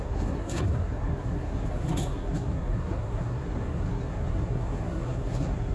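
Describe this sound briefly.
Steady low mechanical rumble under scattered clicks and knocks from wires and plastic corrugated conduit being handled.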